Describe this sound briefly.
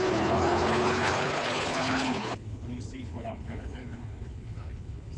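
Drag race cars launching off the line at full throttle, engine pitch climbing as they accelerate away.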